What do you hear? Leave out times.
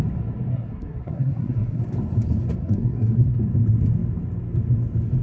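Car driving: steady low rumble of engine and road noise, with a few brief clicks.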